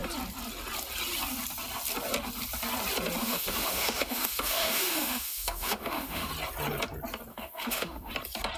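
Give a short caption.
Sliced potatoes being stirred and mixed in a large cooking pot: scraping and rustling with many small clicks.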